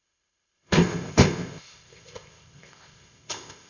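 Two loud knocks on a dormitory door, about half a second apart, about a second in; near the end a sharp clack as the door's small metal viewing flap is opened.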